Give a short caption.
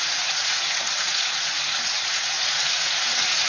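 Ginger-garlic paste sizzling in hot ghee in a nonstick kadai while a wooden spatula stirs it: a steady frying hiss.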